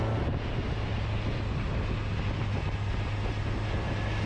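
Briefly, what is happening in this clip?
Kawasaki Versys 1000 SE's inline-four engine running under load in fifth gear at road speed, its note rising and falling a few times as the throttle is rolled on and off through the bends, over a steady rush of wind.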